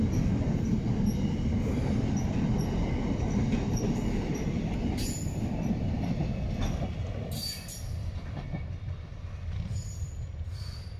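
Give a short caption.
Intermodal freight train's container wagons running past close by, a steady rolling noise with occasional clanks.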